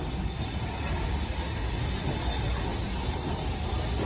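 BR Standard Class 4 2-6-4 tank locomotive rolling slowly into the platform with its train, bunker first: a steady, loud rumble of wheels on the rails.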